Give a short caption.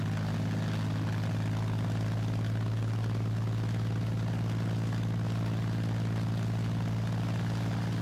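Rolls-Royce Merlin V12 aero engine running on a trailer-mounted stand with its propeller turning.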